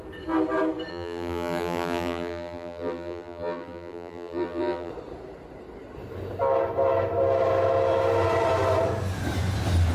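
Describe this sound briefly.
Passenger trains passing through a station and sounding their horns.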